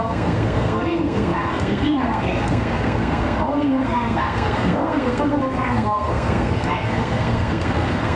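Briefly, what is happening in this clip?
JR East E233 series electric train running with steady motor and wheel-on-rail noise while coasting toward a station stop, heard from the cab. A voice speaks over the running noise at times.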